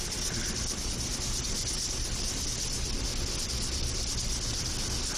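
Hand wet-sanding of car clearcoat with 1000-grit wet paper on a small pad, the paper rasping back and forth as a fine hiss, over a steady low rumble.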